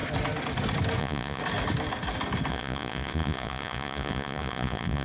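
Wooden well pulley turning under the hauling rope, with a steady low rumble and many small irregular knocks.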